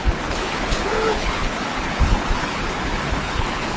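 Outdoor open-air ambience: a steady rushing noise with low buffets of wind on the microphone, and a faint short hooting call about a second in.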